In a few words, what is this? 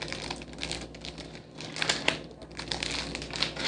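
plastic bag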